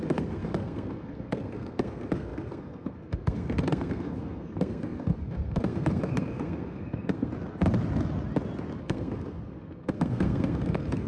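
Fireworks going off: a rapid, irregular run of sharp bangs and cracks over a continuous rumble.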